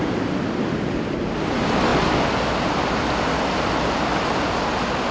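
Rushing river rapids: a steady hiss of white water, growing louder and fuller about one and a half seconds in.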